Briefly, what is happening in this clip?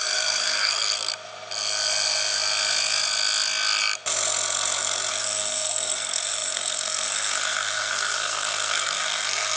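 Gouge cutting the face of a spinning Korean zelkova plate on a wood lathe: a steady, loud hissing scrape with a ringing whine.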